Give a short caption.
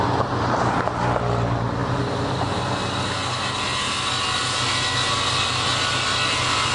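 Construction machinery engines running steadily.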